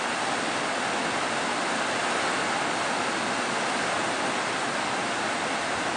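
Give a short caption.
Heavy rain pouring down on house roofs: a steady, even hiss of downpour.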